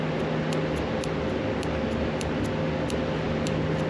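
Light ticks, about two a second, from a finger tapping the arrow button on a Holley Sniper EFI handheld touchscreen, stepping the engine displacement setting up one value at a time. They sit over a steady background hum.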